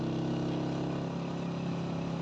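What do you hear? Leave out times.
Motorcycle engine running steadily while riding.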